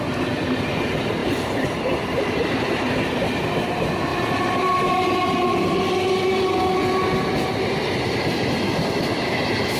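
Indian Railways EMU local train running past close by: steady loud rumble of its wheels on the rails and running gear, with some faint held tones partway through.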